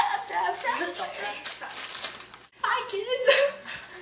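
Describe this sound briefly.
Girls' voices talking indistinctly, with words too unclear to make out.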